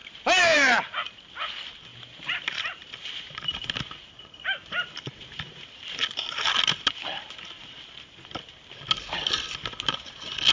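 A dachshund gives one loud falling bay about half a second in, followed by fainter short barks. Under them comes a steady crackle and snap of twigs, branches and dry leaves as someone forces a way through thick brush.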